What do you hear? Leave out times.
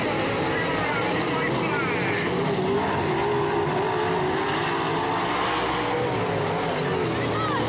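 A field of IMCA Modified dirt-track race cars' V8 engines running hard around the oval. Their pitch rises and falls as cars pass, with no break.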